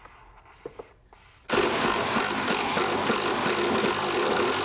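Cordless power driver running steadily, starting abruptly about one and a half seconds in, spinning a rusted 13 mm nut off an airbox stud. A few light handling clicks come before it.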